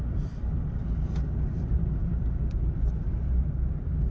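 Steady low rumble inside the cabin of a 2014 Mitsubishi Mirage driving slowly at about 20 mph. The rumble is engine and road noise from the small car, which is fitted with a replacement CVT.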